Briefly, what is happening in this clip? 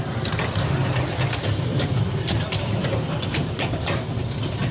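Miniature railway carriage running along the track.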